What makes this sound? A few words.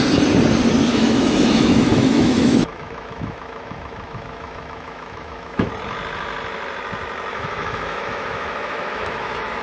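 engine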